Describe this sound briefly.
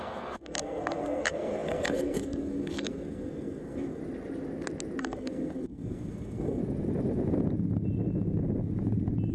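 Motorcycle engine running while riding, together with wind and road noise.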